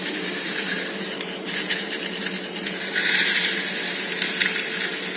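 Flour being sifted through a plastic mesh sieve: a faint, scratchy rustle as the sieve is shaken, louder for a stretch about three seconds in.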